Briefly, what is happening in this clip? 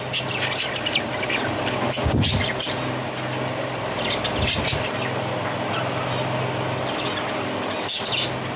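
Budgerigars chirping.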